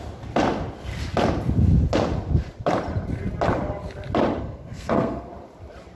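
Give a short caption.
Hammer blows on a chisel against a cracked cement-rendered wall, chiselling out the cracks to prepare them for repair.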